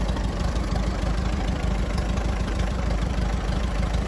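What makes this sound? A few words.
tractor engine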